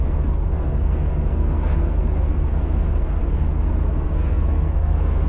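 A car on the move: a loud, steady low rumble of engine and road noise.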